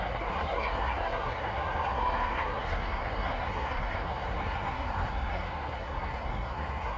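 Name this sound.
freight train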